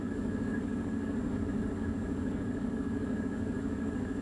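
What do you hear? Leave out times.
Steady low hum with a faint high-pitched whine running over it, unchanging throughout: background machine or electrical noise picked up by the recording microphone.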